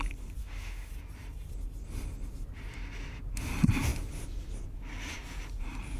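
A man's footsteps and clothing rustle as he walks in and sits down on a cushioned sofa, over a steady low room hum. The loudest moment comes about three and a half seconds in, as he lowers himself onto the seat.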